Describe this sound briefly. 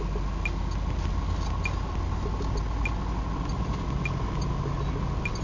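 1963 Lincoln Continental driving, heard from inside the cabin: a steady low engine and road rumble.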